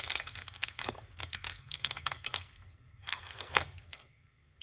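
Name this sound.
cellophane wrapper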